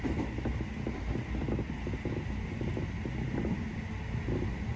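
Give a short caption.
Kotoden electric train running at speed, heard from inside the front of the car: a steady, loud rumble of wheels and running gear, with scattered clicks as the wheels pass over rail joints.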